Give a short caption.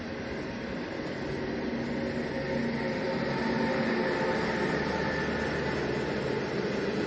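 Locomotive-hauled passenger train passing close by, its coaches' wheels running steadily on the rails.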